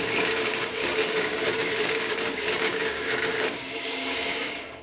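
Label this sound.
power tool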